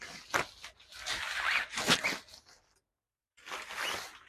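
Rustling and scraping of a fishing rod's cover being handled, in three bursts with two sharp clicks along the way.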